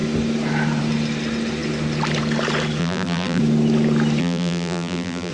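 Steady low electric hum of a boat's trolling motor holding position, with a few light clicks and knocks about halfway through.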